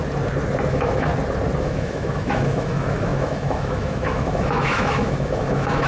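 Kitchen knife slicing guanciale into strips on a wooden cutting board: faint, scattered cuts and taps of the blade against the board, a few clustered around four and a half and five and a half seconds in.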